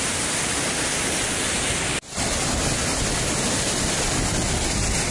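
Steady loud rush of flowing river water. It cuts out abruptly for a moment about two seconds in, then resumes.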